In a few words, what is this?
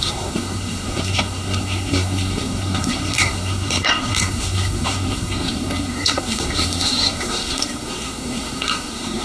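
spoon and plate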